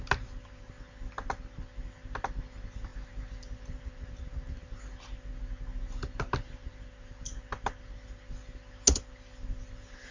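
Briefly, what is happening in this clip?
Scattered, irregular clicks of a computer mouse and keyboard over a faint steady electrical hum.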